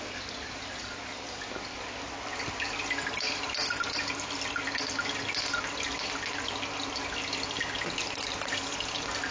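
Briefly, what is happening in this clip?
Water dripping and trickling into an aquarium, many small drips over a steady low hum.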